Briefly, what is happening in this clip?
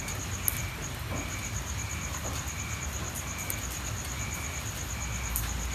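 Night insects calling: one steady high trill runs on unbroken while another chirps in a regular pulse. Scattered faint ticks fall in among them.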